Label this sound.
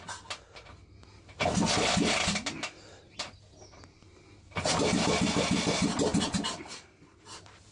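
motorcycle engine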